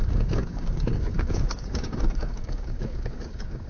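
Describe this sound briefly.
Mountain bike riding fast down a dirt trail: wind buffeting the microphone and the tyres rumbling over the ground, with frequent clicks and rattles from the bike as it hits bumps.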